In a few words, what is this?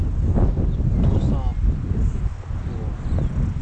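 wind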